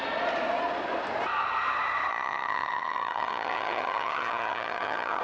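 Crowd of spectators in a gymnasium: a steady din of many voices shouting and calling at once.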